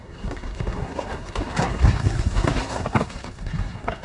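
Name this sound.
mountain bike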